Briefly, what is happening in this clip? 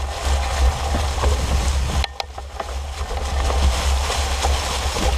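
Fat bike tyres rolling over a trail covered in dry fallen leaves, a steady rustling noise with a constant low rumble underneath, briefly dropping away a few times.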